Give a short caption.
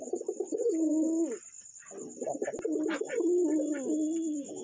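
Domestic pigeons cooing, several birds overlapping in long wavering bouts.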